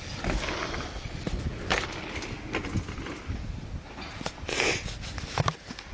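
Handling noise from a handheld camera: rustling, crackling and scattered knocks over a low rumble, with a short hiss a little before five seconds in.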